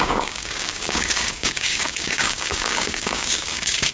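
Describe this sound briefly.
Blocks of gym chalk crumbled and crushed between fingers into a bed of loose chalk powder: a steady soft crunching and crackling with sharper snaps.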